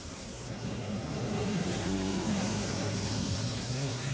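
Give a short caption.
Several small 50 cc two-stroke race motorcycles revving hard as they ride past, their engine pitches rising and falling over one another.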